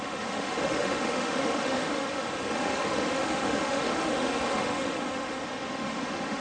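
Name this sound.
river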